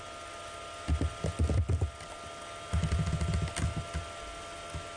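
Computer keyboard typing: three bursts of quick key clicks with dull thumps, over a faint steady electrical hum.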